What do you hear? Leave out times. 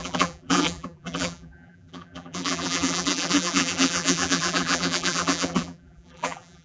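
A hand rubbing hard across the weathered wooden lid of an old machinist's tool chest: a few separate scrubbing strokes.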